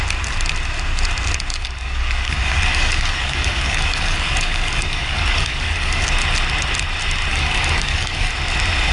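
Driving noise picked up by a camera mounted on the outside of a car on a wet road: a steady low wind rumble with the hiss of tyres on wet tarmac. Scattered ticks of water drops hitting the camera run through it.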